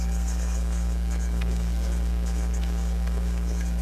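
Marker pen writing on paper cut-outs: short, faint, scratchy strokes as words are written one after another, over a steady low electrical hum.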